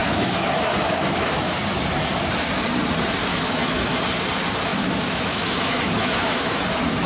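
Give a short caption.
High-pressure washer lance spraying water against a truck's bodywork.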